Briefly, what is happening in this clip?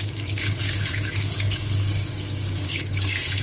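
Tap water running and splashing over hands and pieces of boiled kidney in a wire-mesh strainer in a sink, as the pieces are rinsed and rubbed clean. A steady low hum runs underneath.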